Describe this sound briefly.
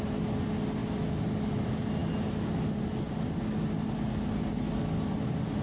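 Heavy diesel engine of crane machinery running steadily at a constant speed: a low, even drone with a steady hum and no revving.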